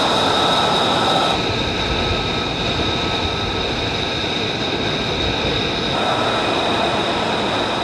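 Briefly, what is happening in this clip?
F-35's F135 turbofan engine running on the ground.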